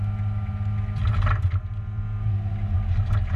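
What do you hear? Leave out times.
New Holland excavator's diesel engine running steadily under load, with the bucket scraping and knocking through soil and stones again and again.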